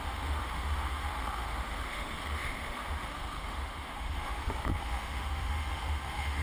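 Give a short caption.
Racing kart engine running hard under load through the corners, heard from onboard, with a heavy low rumble of wind on the camera microphone.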